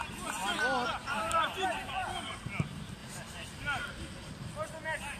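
Players' voices calling and shouting across an outdoor football pitch, with two sharp thuds of the ball being kicked, about two and a half seconds in and again between three and a half and four and a half seconds in.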